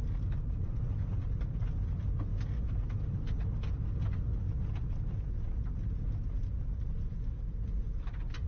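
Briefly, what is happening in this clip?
A car driving along a gravel road: a steady low rumble of tyres and engine, with frequent small sharp ticks and knocks scattered through it.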